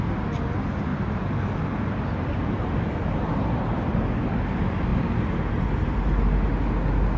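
Steady city street traffic noise, a dense rumble of passing vehicles, with a deeper rumble swelling just before it cuts off abruptly near the end.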